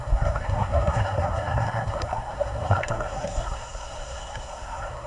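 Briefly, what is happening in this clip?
Water noise recorded underwater.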